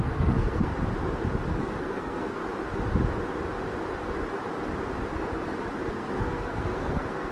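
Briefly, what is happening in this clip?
Steady background hum and hiss of room noise, of the kind a running fan makes, with a few soft low thumps scattered through.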